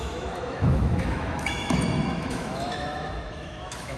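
Badminton play in a large echoing sports hall: sharp racket strikes on shuttlecocks, sneakers squeaking on the court floor, and two heavy thuds of footfalls about one and two seconds in, over the murmur of players' voices.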